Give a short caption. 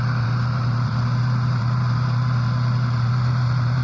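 Massey Ferguson 385 tractor's four-cylinder diesel engine running steadily under load, driving a PTO wheat straw chopper as it chops and blows straw.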